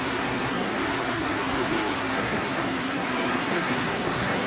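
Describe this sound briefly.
Rubber-tyred Montreal Metro train running along the platform.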